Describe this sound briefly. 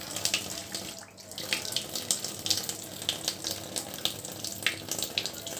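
Water running from a kitchen tap into a stainless steel sink, with many small irregular splashes as hands wash a wet cat under the stream.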